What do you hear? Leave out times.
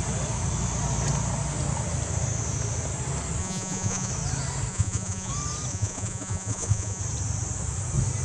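Steady high-pitched drone of insects over a low steady hum.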